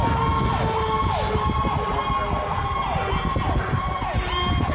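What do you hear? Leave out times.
Fire engine leaving on an emergency call: its engine is heard first.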